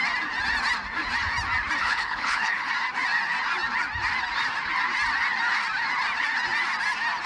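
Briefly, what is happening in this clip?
A huge flock of snow geese calling all at once.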